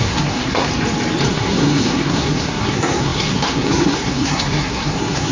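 Water dripping from wet trees and leaves after rain: scattered light drips and ticks over a faint steady background, with one sharper tick about half a second in.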